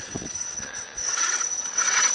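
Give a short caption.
Electric motor and geared drivetrain of a radio-controlled rock crawler (a custom Axial Wraith) whirring faintly as it crawls slowly up a wooden ramp.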